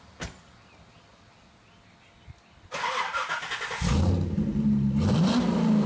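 A car door shuts with a single thump about half a second in. About three seconds in, the Chevrolet Corvette C6's V8 is started and catches, then is revved loudly, its pitch rising and falling.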